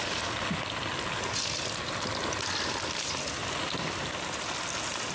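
Marinated, flour-coated fish pieces deep-frying in hot oil in a kadai: a steady sizzle with scattered crackles.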